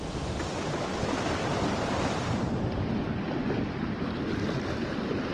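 Sea surf washing over the rocks just below, mixed with wind buffeting the microphone; the hiss of the wash eases about halfway through.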